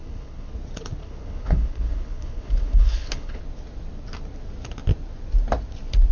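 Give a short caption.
Scattered light clicks and taps at an irregular pace, with a few dull low thumps mixed in, like small handling or typing noises at a desk.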